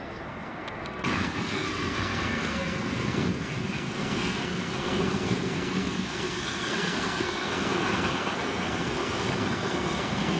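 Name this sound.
freight train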